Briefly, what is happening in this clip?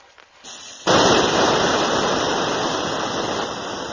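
Air hissing out of a trailer tire's open valve stem with the valve core removed, as the tire deflates.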